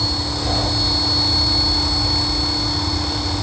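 Align T-Rex 450 LP Dominator electric RC helicopter hovering: a steady hum of the spinning rotor blades with a constant high whine from the brushless motor and gears.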